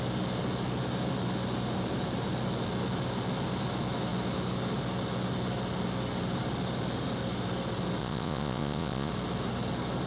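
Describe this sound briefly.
Cessna 172SP's four-cylinder Lycoming engine and propeller running steadily in cruise, a loud, unchanging drone heard inside the cabin.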